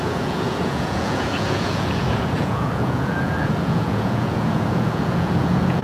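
Steady low rumble of idling vehicle engines, with street traffic noise behind it.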